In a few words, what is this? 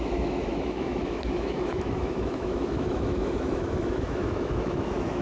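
wind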